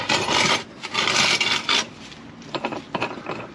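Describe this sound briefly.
A bottle jack being worked up under a vehicle's engine skid plate to take the plate's weight.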